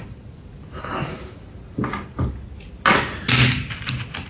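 Small clear plastic tackle box being handled while a metal crimp is picked out of it: a few short clicks and knocks of plastic and small metal parts, the loudest a little under three and a half seconds in.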